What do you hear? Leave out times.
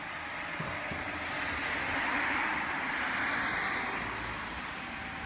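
Cars driving past on a town street.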